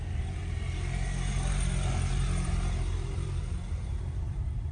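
Car engine and road noise heard from inside the cabin while driving slowly, a steady low rumble that swells a little around the middle.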